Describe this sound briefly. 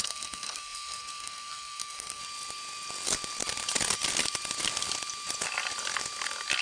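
Irregular scratching and sharp clicks of a small metal pick scraping caked grease and grime out of the thread groove of a Vernon lathe's lead screw.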